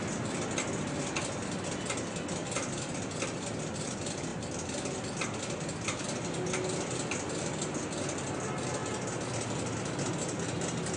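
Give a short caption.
Steady mechanical running noise of machinery, with many light clicks and ticks scattered through it.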